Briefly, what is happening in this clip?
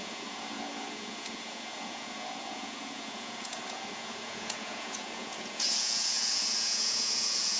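Makita cordless drill (BHP451) boring pocket holes through a Kreg pocket-hole jig into a 1x4 board, in three bursts.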